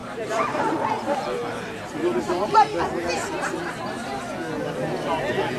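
Overlapping chatter of several people talking in the background, with no clear words, and one brief louder sound about two and a half seconds in.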